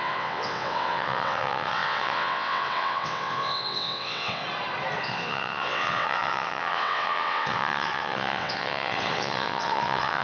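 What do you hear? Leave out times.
Volleyball being played in a large indoor sports hall: the ball being served, passed and hit, with players calling out and cheering and a steady din of many voices around the hall.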